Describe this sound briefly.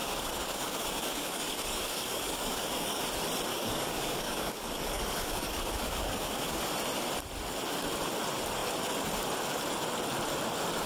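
Steady rushing of the shallow North Fork of the Virgin River running over rocks and cobbles, with a few brief knocks.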